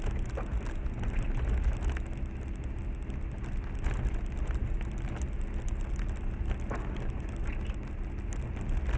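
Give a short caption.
Car driving seen from inside the cabin: steady low rumble of the engine and tyres on a rough, wet, potholed road, with scattered knocks and rattles as the wheels hit the bumps.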